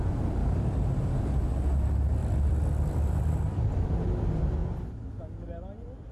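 A motor vehicle passing close by in street traffic, a loud steady low engine rumble that drops away about five seconds in.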